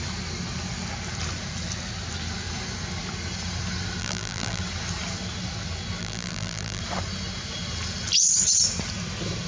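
A young macaque squealing in short, high-pitched cries: one loud burst about eight seconds in and another near the end, over a steady low hum.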